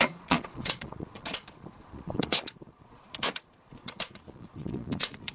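Irregular series of sharp clicks and knocks, about a dozen, some with a dull thud under them, from a sewing machine carrying case being handled at its lid and metal latch.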